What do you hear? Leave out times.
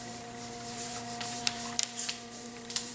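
A steady low hum with several tones, in a quiet room.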